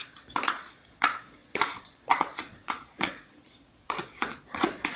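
Short, irregular soft rustles and light taps, about two a second, as softened butter is squeezed out of its wrapper by hand and drops into a plastic bowl.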